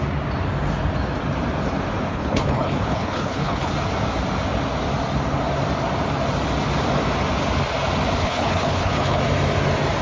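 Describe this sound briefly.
Steady city street traffic noise.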